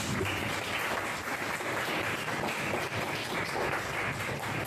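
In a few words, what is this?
applause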